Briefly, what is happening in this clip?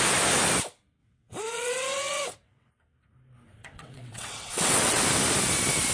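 Pneumatic air ratchet running in loud hissing bursts as it spins off the 12 mm nuts on the exhaust stay bracket.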